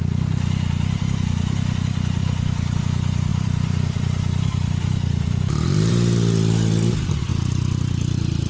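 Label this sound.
motorcycle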